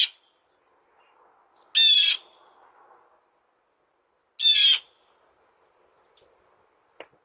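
Blue jay giving three short calls about two seconds apart, each under half a second, followed by a faint click.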